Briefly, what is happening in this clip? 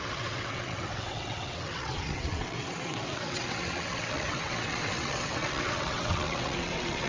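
Steady low machine hum under an even hiss, running without change: outdoor machinery idling.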